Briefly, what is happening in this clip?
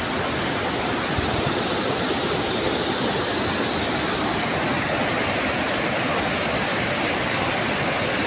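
Overflowing lake water pouring over a concrete dam spillway: a steady rush of white water that hardly changes.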